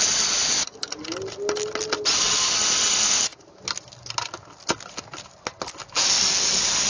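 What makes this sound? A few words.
electric ratchet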